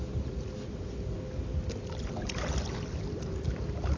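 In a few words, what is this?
kayak hull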